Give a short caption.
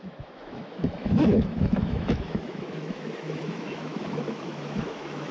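Shallow rocky creek flowing with a steady rushing hiss.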